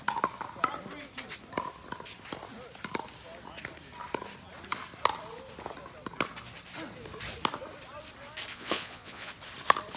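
Pickleball paddles striking a hard plastic ball: sharp pops at irregular intervals, roughly one a second, over the murmur of voices.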